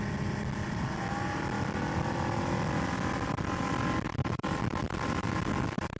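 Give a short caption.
Yamaha two-stroke outboard motor driving the boat along, running steadily.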